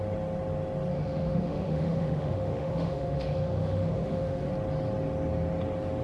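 Running desktop PC with a Cooler Master MasterLiquid ML120L RGB liquid cooler: fans and pump making a steady low hum with a constant high whine over it. The sound cuts in abruptly just after the start.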